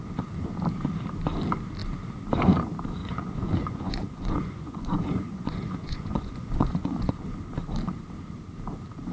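Muffled rumble of a windsurf board sailing over light chop, with irregular knocks and clicks from the board and rig. The loudest knock comes about two and a half seconds in.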